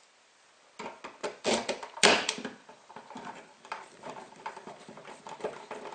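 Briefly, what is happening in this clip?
Hand screwdriver turning the mounting screws of a GFCI receptacle into its metal strap and wall box: a long run of small metallic clicks and scrapes.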